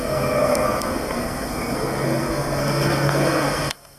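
A steady low motor hum over background noise, ending in a sharp click and a sudden drop near the end.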